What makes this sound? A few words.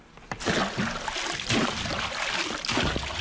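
water splashing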